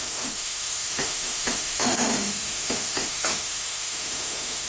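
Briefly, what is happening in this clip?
Onion and green chilli masala sizzling in oil in a metal kadhai while a steel ladle stirs and scrapes it, with irregular clinks of the ladle against the pan. The masala has fried to the stage where it releases its oil.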